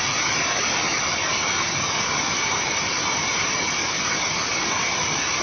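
Steady faint hiss of room tone and recording noise, with a thin high steady whine in it.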